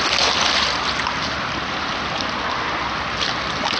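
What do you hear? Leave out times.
Small waves lapping against a rocky lakeshore: a steady wash of water with a few brief, sharper splashes.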